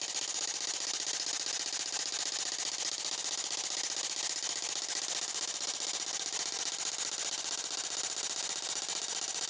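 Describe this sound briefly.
Electric jackhammer breaking rock.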